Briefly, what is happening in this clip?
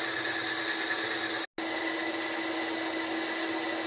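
Homemade metal lathe running steadily with a steel bolt spinning in its chuck, a continuous machine sound with a steady hum.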